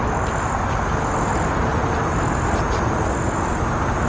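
Crickets trilling in high, repeated stretches of about a second each, over a faint steady background hiss.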